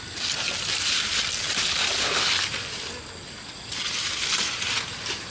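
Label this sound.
rooster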